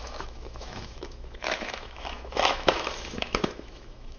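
Chunks of compressed cornstarch being chewed: dry crackly crunching in three short spells, about one and a half, two and a half and three and a half seconds in.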